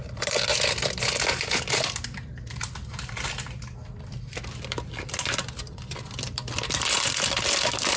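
Metallic gold foil wrapper crinkling as it is handled and torn open by hand. It comes in uneven bursts, loudest near the end.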